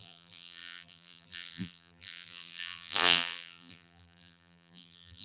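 Cadets' parade drill with rifles: one loud, sharp burst about three seconds in, amid fainter scattered sounds.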